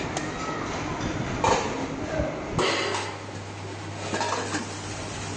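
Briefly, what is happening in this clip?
Brass plate clattering and scraping against a hand-held blade tool, with a few sharp metallic clinks.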